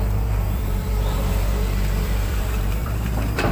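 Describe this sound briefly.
Hitachi hydraulic excavator running steadily under load as it digs and dumps ditch mud, heard from the operator's cab, with a whine that comes and goes as the arm moves.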